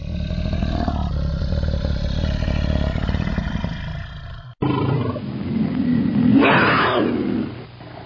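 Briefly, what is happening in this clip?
Tiger growls and roars, several clips spliced together: long low rumbling growls.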